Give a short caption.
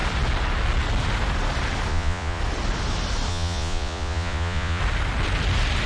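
Continuous loud rumbling roar, deep and heavy with a hiss on top, holding steady without breaks.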